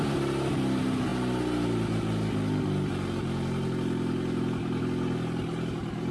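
Saab B204 2.0-litre four-cylinder engine running steadily and very loud on its first start after the swap. It is running unboosted with the turbo compressor housing off, and the exhaust exits straight out through the bonnet.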